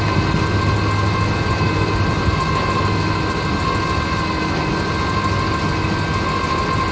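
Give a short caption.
Propane forklift engine idling steadily with a constant high whine.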